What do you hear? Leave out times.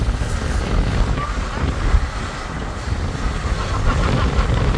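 Wind buffeting the microphone in a steady low rumble, with faint voices now and then.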